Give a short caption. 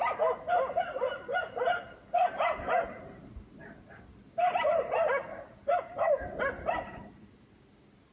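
A dog barking over and over in long bouts, with short pauses between them.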